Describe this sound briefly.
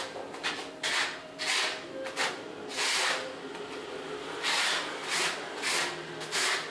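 Notched steel trowel scraping cement tile mortar across the back of a large polished floor tile, back-buttering it before it is laid.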